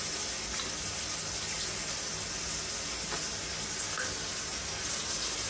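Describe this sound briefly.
Shower running.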